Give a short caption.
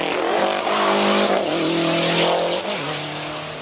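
Lancia Delta HF Integrale rally car's turbocharged four-cylinder engine revving hard through a cone slalom.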